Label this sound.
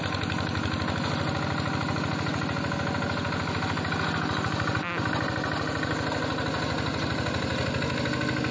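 hand tractor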